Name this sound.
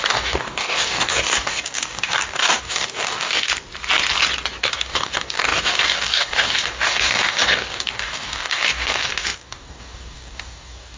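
aluminium foil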